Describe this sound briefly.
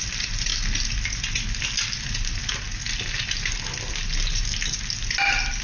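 An egg frying in hot oil on a cast-iron tawa griddle.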